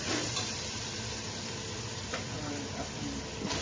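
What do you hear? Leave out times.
Onion-tomato masala frying in oil in an aluminium pot, a steady sizzle, while pieces of taro root and potato are stirred in. A steel slotted spoon scrapes and knocks against the pot in short clusters.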